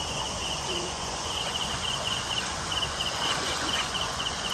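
An insect chirping in short trills of rapid pulses, repeated over and over, over the steady hiss of fast-flowing floodwater.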